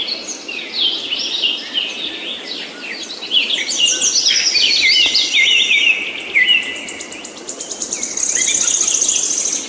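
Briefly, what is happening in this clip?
Songbirds chirping and twittering in busy runs of short rising and falling notes.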